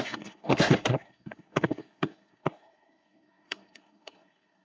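Handling noise from a camera being moved and set in place: about a second of loud rubbing and scraping against the microphone, then a string of sharp knocks and taps that thin out.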